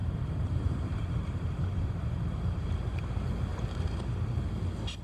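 Wind buffeting the microphone in a steady low rumble, over the wash of sea surf on the rocks. Near the end it dips briefly and there is a small click.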